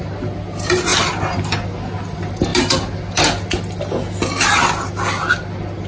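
Metal spatula scraping and knocking against a dark metal wok (kadai) while stirring chicken pieces through thick masala, in irregular strokes with a few sharp clacks, the loudest about halfway through.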